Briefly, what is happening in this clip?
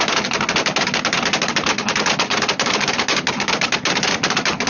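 Tuner cars, a yellow Mazda RX-7 among them, held on a two-step launch-control rev limiter. The exhausts give a loud, rapid, unbroken crackle of backfire pops and bangs, like machine-gun fire.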